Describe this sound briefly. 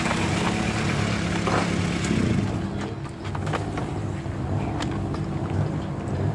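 A motor running steadily.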